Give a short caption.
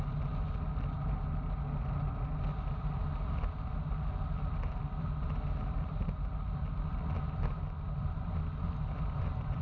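Wind rushing over the microphone of a bike-mounted action camera on a fast road-bike descent, a steady heavy rumble with tyre noise on the pavement.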